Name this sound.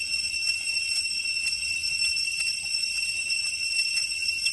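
insects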